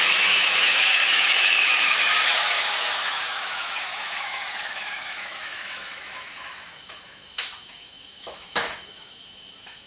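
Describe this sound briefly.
Electric car polisher running with a compound-loaded foam pad on fresh paint, a steady whine whose pitch wavers.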